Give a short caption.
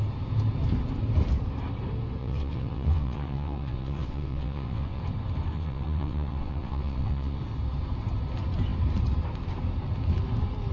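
Steady low engine rumble that does not change, with faint voices in the background.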